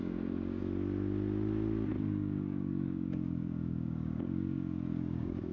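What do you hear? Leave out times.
Dirt bike engine with a loud exhaust running under way, its pitch climbing as it accelerates and dropping back at each gear change.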